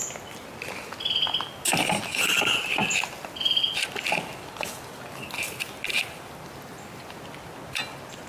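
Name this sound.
bird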